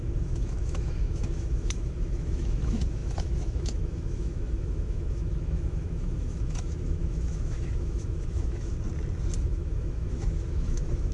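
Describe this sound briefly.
Steady low rumbling background noise.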